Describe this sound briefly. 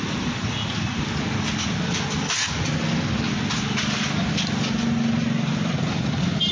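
A small engine running steadily.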